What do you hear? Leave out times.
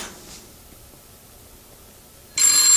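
Old desk telephone's bell ringing.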